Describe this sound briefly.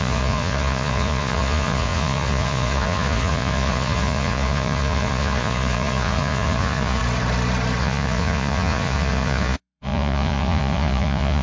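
Case 830 tractor running a Gehl forage blower through its PTO while chopped sorghum-sudangrass is fed in from a forage wagon.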